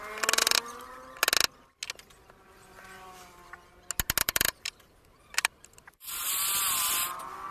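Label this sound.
drill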